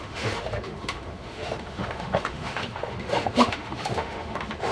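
American bully dogs eating dry kibble from a plastic bowl: irregular crunching and chomping, a quick run of sharp clicks.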